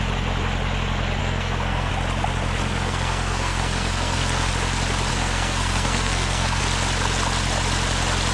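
Water cascading over a small rock ledge, a continuous even rushing splash, with a steady low hum underneath.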